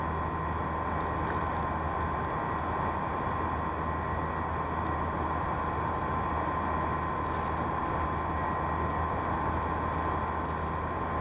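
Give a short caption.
Onboard recording of a radio-controlled P-51D Mustang model plane in flight: its electric motor and propeller run at a constant, steady whine over a rush of noise from the airflow, with no change in throttle.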